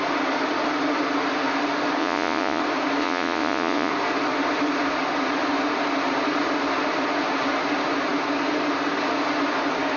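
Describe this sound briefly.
Steady mechanical drone of a cargo ship's machinery, a constant low hum under an even rushing noise, unchanging throughout.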